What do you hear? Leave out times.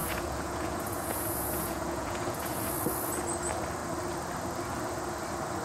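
Insects singing.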